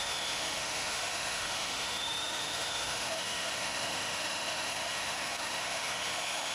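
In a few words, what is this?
chainsaw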